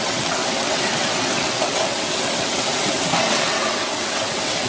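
Tap water running steadily, splashing over a giant isopod's shell and into a steel sink.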